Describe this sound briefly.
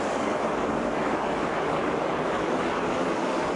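Jet engines of a military jet formation flying overhead: a steady rushing noise that slowly sweeps up and down in pitch.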